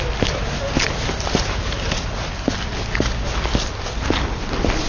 Olsztyn, Polska - Zatorze - sound walk
Sound walk. Winter. Snow is already melted. Microphones hidden in clothing.